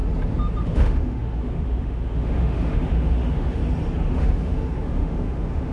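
Steady low rumble of a small 1-ton truck driving at road speed, engine and tyre noise together, with a single short knock about a second in.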